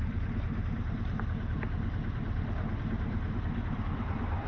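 Chevy Silverado pickup idling steadily with its muffler cut off: an even, deep open-exhaust rumble.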